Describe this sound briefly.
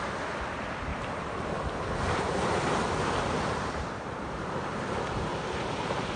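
Small waves breaking and washing up a pebble beach.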